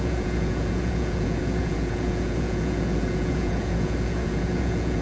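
Steady room background noise: a constant low hum and hiss with a faint steady tone, no distinct events.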